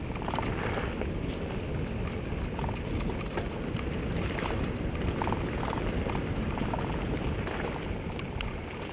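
Wind buffeting the microphone and bike tyres rolling over a bumpy dirt forest trail: a steady rushing noise with small knocks and rattles, and one sharper click about eight and a half seconds in.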